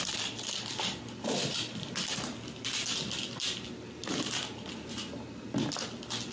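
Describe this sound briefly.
Ragdoll kittens playing on carpet right by the microphone: an irregular run of scuffs, knocks and crinkly rustles as they scamper and bat at a plastic ball toy.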